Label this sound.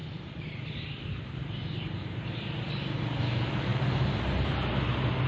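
engine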